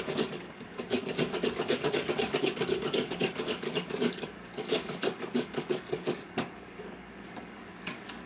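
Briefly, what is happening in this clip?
Celery stalk slid back and forth over a mandoline slicer's blade.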